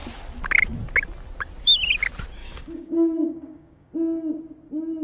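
An owl hooting three times, low and evenly pitched, each hoot well under a second long. Before the hoots there is a jumble of short chirps and noise, with a brief warbling whistle about one and a half seconds in.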